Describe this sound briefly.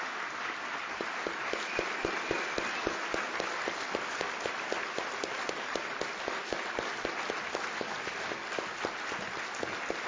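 Audience applauding, a dense even clapping with a few sharp, nearby claps standing out.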